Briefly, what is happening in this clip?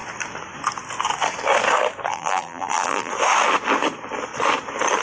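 Ice chunks coated in matcha powder being bitten and chewed.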